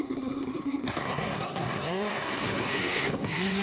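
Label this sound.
car engine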